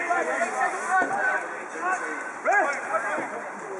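Voices shouting and calling out across a football pitch, several short calls at a distance, with one louder brief shout nearly three seconds in.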